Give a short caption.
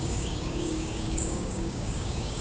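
Outdoor background noise.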